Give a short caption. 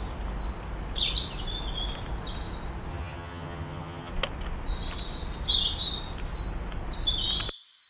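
Small songbirds singing: varied high chirping and warbling phrases with runs of quick repeated notes.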